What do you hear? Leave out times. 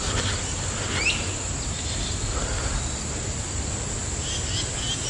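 Steady high-pitched insect chorus of crickets from the surrounding woods.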